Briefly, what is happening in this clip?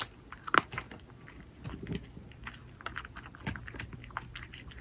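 A cat chewing dry kibble.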